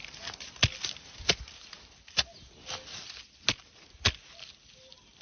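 A stick striking and digging into forest soil to loosen a wild mushroom from the ground: about six sharp knocks at uneven intervals, with softer scrapes between.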